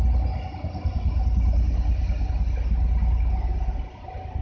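A D.445 diesel locomotive pulling a train of coaches away, its engine and the rolling carriages making a steady low rumble that dips about four seconds in.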